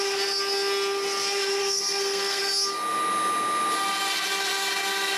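ShopBot Desktop CNC router's spindle running with a steady whine while the bit carves a white oak sign, with cutting hiss on top. The tone shifts slightly about three seconds in.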